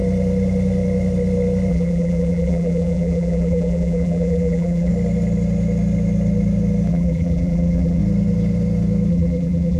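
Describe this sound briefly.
Exhaust of a 2011 Ford F-150's 3.5-litre EcoBoost twin-turbo V6 through a Flowmaster 40 muffler on a cold start.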